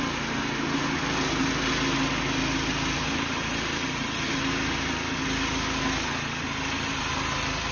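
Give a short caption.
Gas snow blower engine running steadily.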